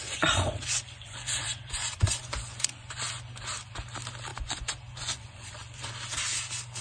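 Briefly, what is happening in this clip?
Paper being handled, rubbed and scraped on a craft desk while pasting journal scraps, with a few small knocks, one sharper than the rest. A steady low hum runs underneath.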